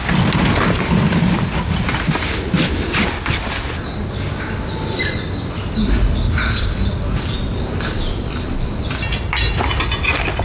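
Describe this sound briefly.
A steel lantern-hanger pole being driven into the ground.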